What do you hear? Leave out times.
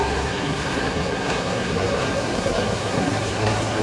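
Vintage electric tram moving off along the track with a low, steady motor hum that steps in pitch a few times.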